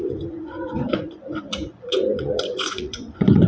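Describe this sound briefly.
Close-up eating of snails in coconut sauce: snail shells click sharply and irregularly as they are picked from the plate, with sucking and chewing between the clicks.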